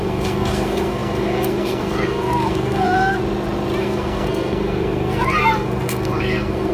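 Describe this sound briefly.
A steady mechanical hum of vehicles on an urban road, with several fixed tones over a low rumble.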